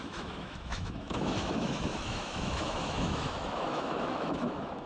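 Wind buffeting the microphone: a steady rushing noise that gets louder about one and a half seconds in.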